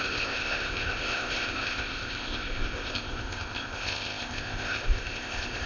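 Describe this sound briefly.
Small gas engine of a walk-behind rotary lawn mower running steadily as it is pushed across grass.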